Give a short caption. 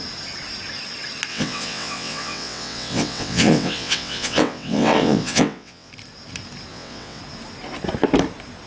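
Stainless steel Victorinox SwissTool multi-tools clicking and knocking against each other and the desk as they are handled, in scattered sharp clicks, with a faint steady high tone behind.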